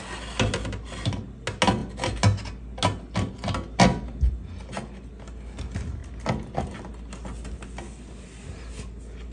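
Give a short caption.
A dishwasher heating element being worked by hand into its port in the tank: metal scraping and rubbing.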